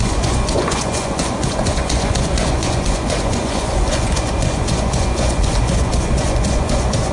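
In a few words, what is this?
lion cub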